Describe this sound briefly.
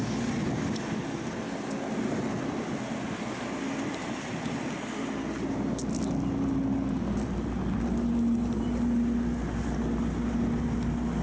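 CAT Challenger SP115B self-propelled swather's CAT diesel engine running steadily as the machine drives.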